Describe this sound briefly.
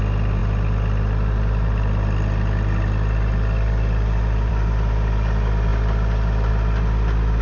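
Kubota L2502 tractor's three-cylinder diesel engine running steadily as it drives a post-hole auger.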